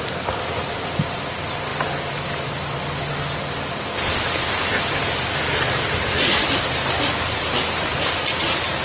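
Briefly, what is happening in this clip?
Crickets chirping steadily.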